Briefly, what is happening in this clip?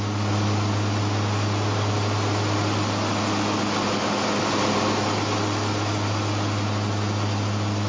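Twin Garrett TPE331 turboprop engines of a CASA C-212 Aviocar in cruise flight, heard inside the cockpit: a steady low drone with a deep hum and a rushing hiss over it.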